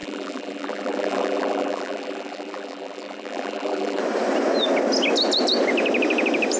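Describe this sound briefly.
Small birds chirping.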